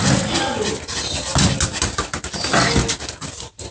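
Pomeranian puppies in a wire cage whimpering faintly, with a few sharp knocks, the loudest about one and a half seconds in.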